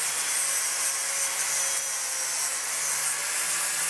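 Handheld power grinder grinding excess ceramic shell off an investment-casting mould to bare the wax beneath: a steady grinding noise with a faint steady motor tone.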